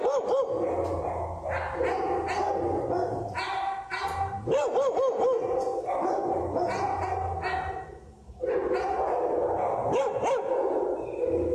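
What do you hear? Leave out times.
Several dogs barking at once in shelter kennels, the barks overlapping almost without a break.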